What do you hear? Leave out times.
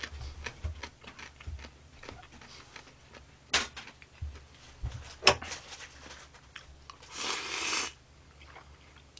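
Close-up eating sounds of army stew with ramen noodles: wet chewing, a few short slurps of noodles and broth, and light clicks of wooden chopsticks and a wooden spoon.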